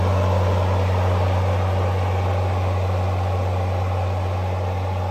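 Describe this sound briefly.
Ryobi 36V brushless cordless lawn mower's motor and blade starting up and running with a steady hum and whoosh.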